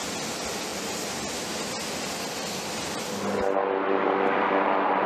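Aircraft engine noise from a military flight line: a steady rushing hiss, then about three and a half seconds in a louder rushing with a steady low droning hum.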